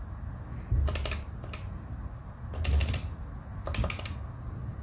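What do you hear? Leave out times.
Number keys of a Polycom VVX 411 desk phone clicking as they are pressed in short runs of two or three quick taps, spelling out a username by multi-tap text entry. A couple of the presses land with a dull thump.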